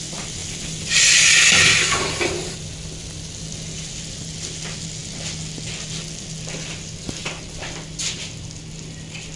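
Cauliflower in chilli sauce sizzling in a frying pan: a loud burst of sizzle about half a second in, then a quieter sizzle with a few light clicks, over a low steady hum.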